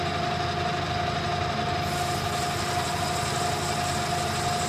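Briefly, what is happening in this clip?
Metal lathe running steadily while a carbide insert takes a light clean-up cut along a spinning brass bar: a continuous motor and gear hum with a steady whine.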